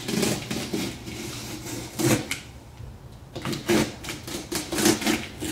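Knife slicing and scraping along the edge of a cardboard box, with cardboard rustling: faint, irregular short scratches in quick succession.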